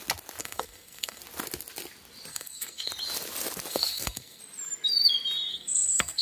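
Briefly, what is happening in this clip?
Small birds chirping.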